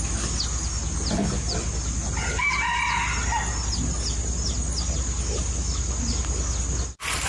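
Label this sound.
rooster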